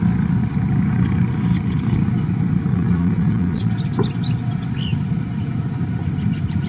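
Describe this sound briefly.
Forest ambience: a steady high-pitched insect drone.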